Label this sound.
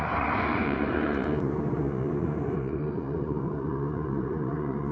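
jet engine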